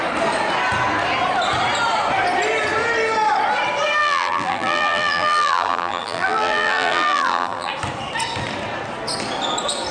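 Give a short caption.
Live basketball play on a hardwood gym court: the ball dribbled in repeated bounces, shoes squeaking in short rising-and-falling chirps, and players' and spectators' voices, all echoing in the large gym.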